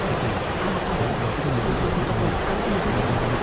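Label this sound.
ocean waves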